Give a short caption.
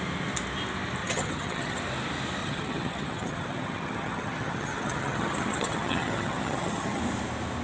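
Thin aluminium strip cut from a drink can being folded and handled, giving a few light metallic clicks and crinkles.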